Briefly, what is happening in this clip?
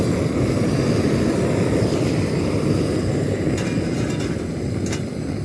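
Portable gas camping stove, just lit with a lighter, burning with a steady low rushing sound as it heats a pot of water.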